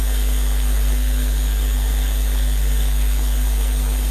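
Steady low electrical mains hum, a constant buzz with its overtones and no change in level, picked up on the recording line before any speech.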